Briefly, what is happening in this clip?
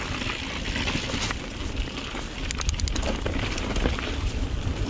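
Mountain bike ridden over a rough trail: tyre noise.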